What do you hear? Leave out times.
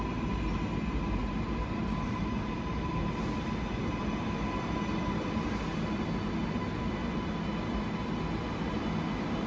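Kawasaki R188 subway train braking to a stop.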